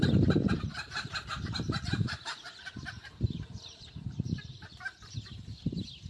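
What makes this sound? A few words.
chicken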